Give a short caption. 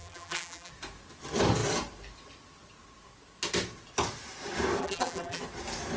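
Hands working at a cardboard computer-case box.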